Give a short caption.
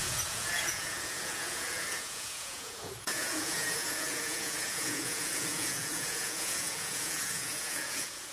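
Caulking gun squeezing silicone sealant out of its nozzle as a bead is laid along the sink cutout of a granite countertop.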